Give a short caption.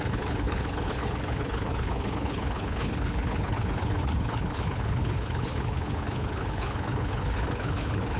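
Dump truck's diesel engine running steadily while its raised bed tips out a load of soil.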